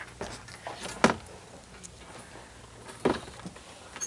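Animal carriers being handled and set down on a table: scattered knocks and rattles, with a sharp knock about a second in and another clunk a little after three seconds.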